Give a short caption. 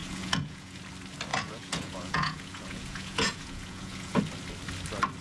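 Wet liquid manure pouring and splashing off a barn cleaner elevator chute into a manure spreader box, a steady sloppy splatter over a low machine hum.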